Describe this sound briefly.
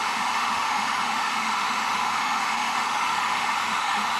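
Heat gun on its low setting blowing a steady rush of hot air over wet epoxy on a tumbler, warming the resin so it starts to run.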